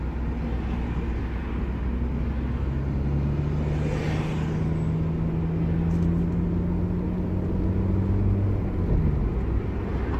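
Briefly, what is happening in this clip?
Car engine and tyre noise at autobahn speed.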